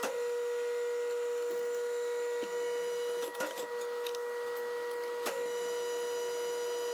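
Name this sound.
lathe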